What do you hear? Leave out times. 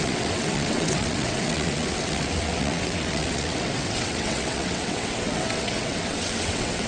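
Steady rush of falling water with a faint murmur of distant voices.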